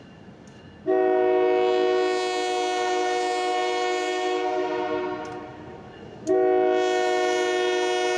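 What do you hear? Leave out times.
Air horn of an EMD SW1500 switcher locomotive sounding four long blasts as it approaches. After the last blast, the freight cars roll past with steel wheels running over the rails.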